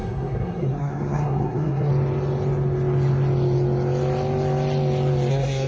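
Race boat's engine running at high speed on the river, a steady drone whose pitch rises slightly about four seconds in.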